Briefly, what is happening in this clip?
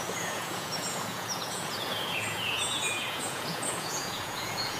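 Evening outdoor ambience with a steady hiss. Birds are chirping over it.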